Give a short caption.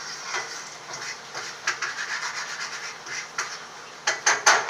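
Kitchen utensils scraping and rubbing at a pot on the stove.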